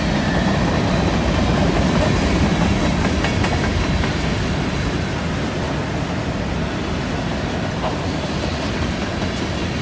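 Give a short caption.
Freight cars rolling past on a curve: a steady heavy rumble of wheels on rail, with high-pitched wheel squeal coming and going several times.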